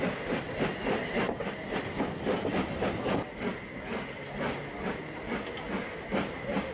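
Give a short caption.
Narrow-gauge steam locomotive "Plettenberg" working: a quick, steady beat of exhaust chuffs.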